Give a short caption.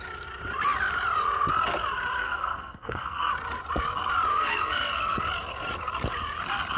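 Electric motor and geared drivetrain of a 1/10-scale Element RC rock crawler whining, the pitch rising and falling with the throttle as it crawls over rock.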